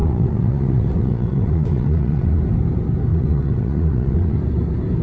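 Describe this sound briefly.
Steady low rumble of background noise.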